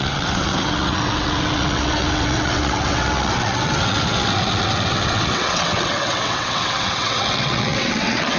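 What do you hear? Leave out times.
John Deere 5210 tractor's three-cylinder diesel engine working under load as it drags a land leveller through dry soil.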